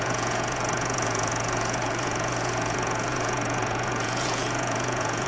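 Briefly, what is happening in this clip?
Running 16mm film: a steady low hum and hiss with scattered clicks and short crackles.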